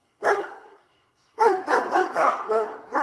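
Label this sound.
dog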